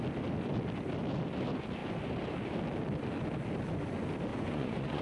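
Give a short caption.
Wind buffeting the microphone over the steady rush of breaking ocean surf.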